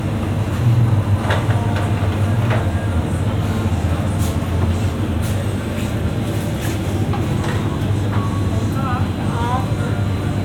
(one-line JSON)
{"title": "Poznan, Jana III Sobieskiego housing estate - convenient store", "date": "2014-07-11 22:00:00", "description": "binaural recording. a short visit to a convenient store.", "latitude": "52.46", "longitude": "16.90", "altitude": "101", "timezone": "Europe/Warsaw"}